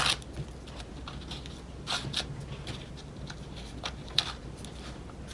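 A few short tearing sounds as small edges are ripped off by hand. The first, right at the start, is the loudest, with quieter tears and paper handling after it.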